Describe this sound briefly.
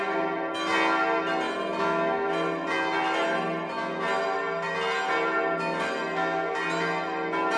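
Several church bells ringing together in a full peal: a dense, unbroken run of overlapping strikes over a steady lingering hum.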